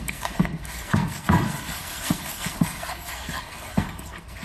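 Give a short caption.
A hand working creamed butter, sugar and egg against a wooden bowl.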